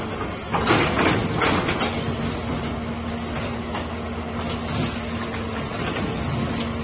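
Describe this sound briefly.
Diesel engine of a Hyundai crawler excavator running under load while its hydraulic scrap shear crushes and cuts through scrapped car bodies.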